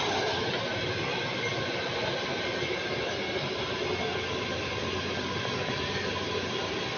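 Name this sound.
hair dryer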